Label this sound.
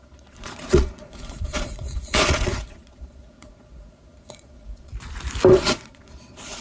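packing wrap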